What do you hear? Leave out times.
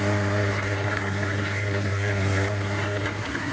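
John Deere 260 skid steer's diesel engine running as the machine works the dirt, over a steady background noise.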